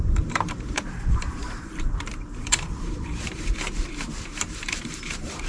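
Light, irregular metal clicks and taps as an 8 mm nut is run onto the 100 amp fuse's terminal in a car fuse box with a small socket tool.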